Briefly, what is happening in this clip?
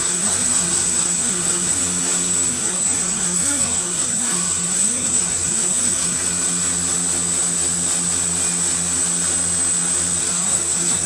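Cockpit noise of a de Havilland Canada DHC-6 Twin Otter floatplane's twin turboprop engines on final approach for a water landing.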